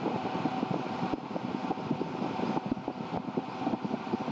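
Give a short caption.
Steady mechanical noise with a faint constant tone running through it.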